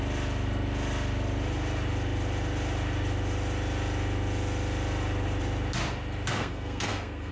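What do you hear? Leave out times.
The wool press's hydraulic power unit running with a steady hum, broken by quick runs of sharp hammer knocks on metal.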